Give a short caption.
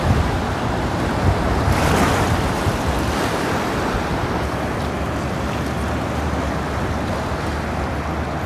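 Ocean surf.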